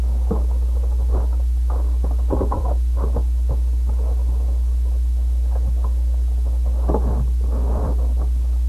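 Steady low electrical hum, with faint scattered knocks and rustles of something being handled.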